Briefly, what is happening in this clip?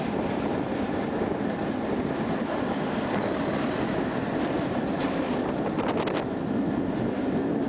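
Tatra tram heard from inside the passenger car while under way: a steady running rumble of motors and wheels on the rails.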